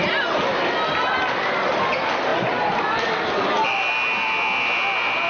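Gymnasium crowd chatter and shouting. About three and a half seconds in, a basketball scoreboard buzzer starts a single steady buzz that is still sounding at the end.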